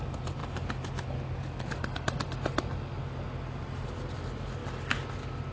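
Fingertips tapping and scratching on a concrete path: a quick run of light clicks, thickest about two to three seconds in, with one louder tap near the end, over a steady low hum.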